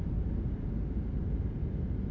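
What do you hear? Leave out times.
Cabin noise inside a Boeing 767-300ER during takeoff and the initial climb: a loud, steady rumble of the engines and airflow.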